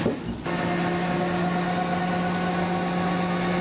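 Steady drone of a running truck engine, from what appears to be a flatbed tow truck. It cuts in suddenly about half a second in, after a brief sharp knock, and then holds an even pitch.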